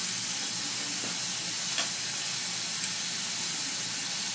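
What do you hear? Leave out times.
Dental suction hissing steadily during work in the mouth.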